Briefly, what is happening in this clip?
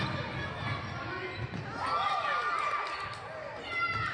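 A basketball dribbled on a hardwood gym floor, with sneakers squeaking and people shouting, echoing in a large gym.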